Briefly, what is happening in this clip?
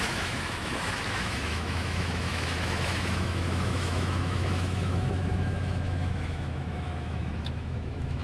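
SUV driving over rain-flooded desert ground.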